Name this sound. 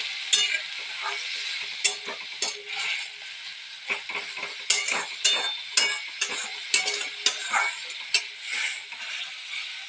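frying pan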